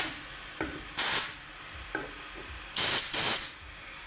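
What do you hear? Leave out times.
About six short blasts of compressed air from a blow gun, cleaning out the helicoiled stud holes in an aluminium Lambretta engine case.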